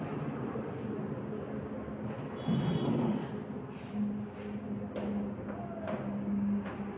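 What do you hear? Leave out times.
Chalk tapping and scraping on a chalkboard as words are written, in short strokes over steady room noise.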